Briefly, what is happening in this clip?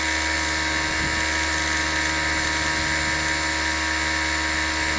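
Small RC helicopter (T 250) running at a steady speed, heard from a camera mounted on the helicopter itself: a steady high-pitched motor and gear whine over a low rotor hum.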